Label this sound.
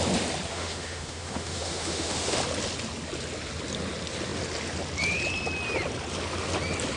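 waves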